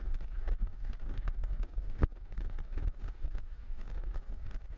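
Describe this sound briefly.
Mountain bike descending a loose rocky gravel track.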